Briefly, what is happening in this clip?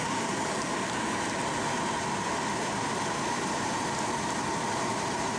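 Cabin noise of a Boeing 737-800 on final approach, its CFM56-7B engines running steadily with a held whine.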